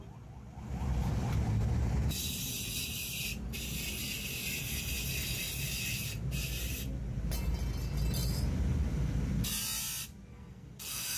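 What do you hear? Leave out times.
A thin abrasive grinding disc sharpening the teeth of a handsaw one tooth at a time.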